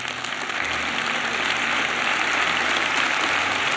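Audience applauding, starting suddenly and building within about a second to steady clapping.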